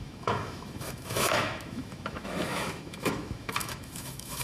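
Plastic clacks and knocks of an Alligator onion peeler as an onion is set on its spike and the hinged cutter lid is pressed down onto it: four sharp clacks, the loudest about one and a half seconds in.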